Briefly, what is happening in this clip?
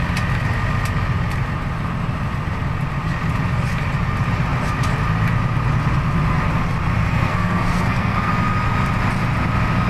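Bus engine running steadily at low speed in slow town traffic, heard from inside the bus cabin as a deep drone.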